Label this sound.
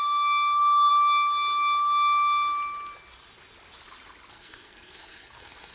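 clarinet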